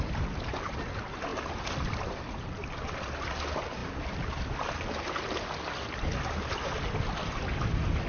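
Waterfront ambience: wind on the microphone making an uneven low rumble over a faint hiss of water, with no ship's horn.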